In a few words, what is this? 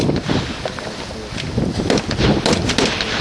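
rifle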